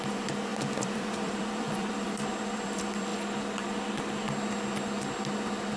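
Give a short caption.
Blue clear slime with sequins being squeezed and poked by hand, giving scattered faint clicks and small squishes in a sped-up recording. A steady hum and hiss lie underneath.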